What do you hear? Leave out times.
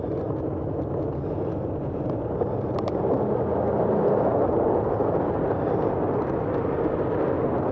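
Steady road and wind noise from riding a bicycle along a city street.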